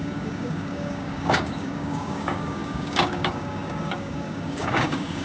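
JCB 3DX backhoe loader's diesel engine running steadily under hydraulic load as the backhoe arm swings and digs. Several short, sharp clanks from the bucket and arm come through, the loudest about one and a half seconds in.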